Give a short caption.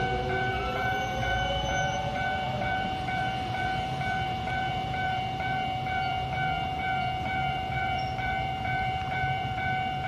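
Taiwan Railways EMU800 electric multiple unit braking to a stop.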